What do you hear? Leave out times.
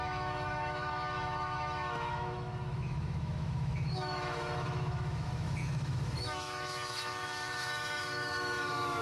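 Canadian National freight locomotive's air horn sounding three long blasts for a grade crossing, the last two close together and the last ending as the locomotive reaches the crossing. A low rumble of the oncoming train runs underneath.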